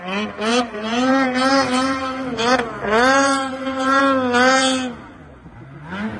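Turbocharged 850 two-stroke snowmobile engine revving in deep powder. Its pitch rises and falls with the throttle: quick blips first, then two long swells, before it drops off near the end.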